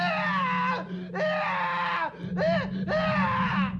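A girl screaming, about four high-pitched cries in a row with pitch that arches and falls, over a steady low hum.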